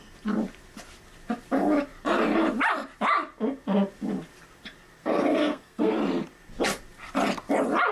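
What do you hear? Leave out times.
Small dogs at play, a miniature dachshund puppy and a miniature poodle, barking and growling in quick irregular bursts.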